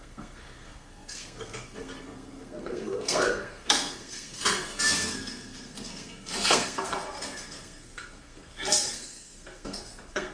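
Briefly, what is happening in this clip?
Steel rotisserie spit, its forks and a wire fish basket being handled and fitted together: irregular metal clinks, knocks and rattles.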